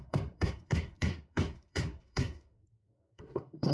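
A rapid run of about nine hammer blows, roughly three a second, on a WW2 German bayonet that is rusted fast in its steel scabbard, which is held in a vise. The blows are followed by a pause, then a last clattering knock with a brief metallic ring near the end.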